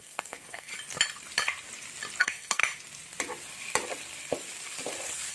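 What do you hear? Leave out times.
Diced onion, garlic and tomato sautéing in hot oil in a pan, with a steady sizzle and the ticks and scrapes of a metal spatula stirring against the pan.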